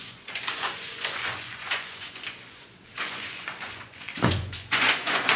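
Large paper pattern sheets rustling and sliding over a table as they are moved and smoothed flat by hand, with a dull knock on the table a bit under two-thirds of the way in.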